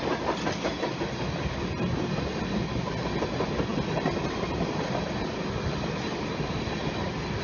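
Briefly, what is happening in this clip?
Freight train cars rolling past: a steady rumble and clatter of steel wheels on the rails.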